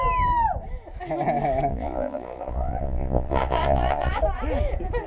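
A group of people shouting together on cue in one long, held yell that breaks off about half a second in. It is followed by several voices talking over one another.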